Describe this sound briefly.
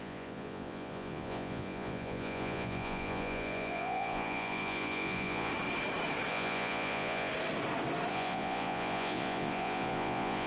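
Metro train pulling out of the station: steady rumble and wheel noise, with a whine rising in pitch as it picks up speed.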